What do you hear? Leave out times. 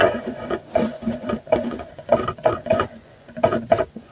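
Banjolele being tuned.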